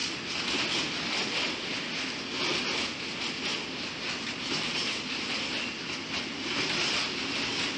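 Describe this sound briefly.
Freight train of covered hopper wagons rolling steadily past, with continuous wheel-on-rail noise and a rhythmic clickety-clack of the wheels.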